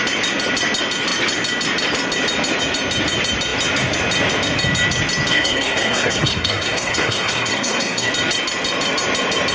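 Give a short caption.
Freight cars of a passing mixed freight train (boxcars, a gondola, tank cars) rolling by close on their steel wheels: a steady rumble and rattle of wheels on rails.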